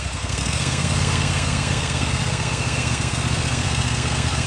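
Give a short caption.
Toro TimeCutter zero-turn riding mower's engine running.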